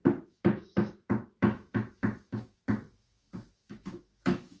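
A rhythmic series of soft thuds, about three a second, thinning out to a few irregular ones after about three seconds.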